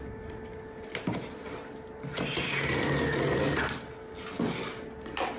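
A small cardboard box is handled and opened by hand. It gives a few light knocks and clicks against the table, and near the middle there is a rasping scrape of cardboard lasting about a second and a half.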